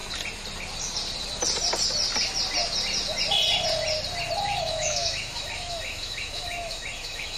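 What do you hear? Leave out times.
Junglefowl clucking in short runs of low, wavering calls, over a steady high insect drone.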